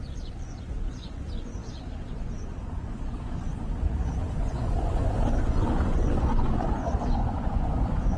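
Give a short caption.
Street traffic: a motor vehicle passing.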